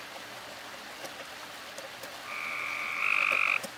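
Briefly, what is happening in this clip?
Tree frog calling.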